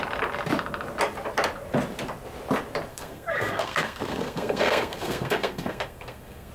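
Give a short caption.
Irregular knocks and clatter, like doors and cupboards being handled.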